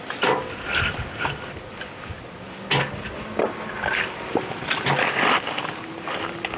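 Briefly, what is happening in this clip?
Split firewood logs clunking against each other as they are stood upright one at a time against a stove stand: about five sharp wooden knocks spread out, with quieter handling sounds between.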